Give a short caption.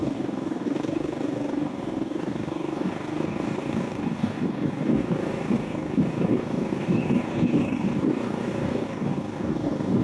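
KTM 350 EXC-F dirt bike's single-cylinder four-stroke engine running while riding a rough dirt trail.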